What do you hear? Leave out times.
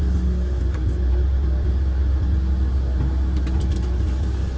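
Kobelco amphibious excavator's diesel engine running steadily under working load, a deep even rumble heard from the operator's cab, with a few faint knocks here and there.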